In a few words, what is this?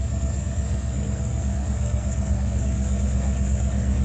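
diesel locomotive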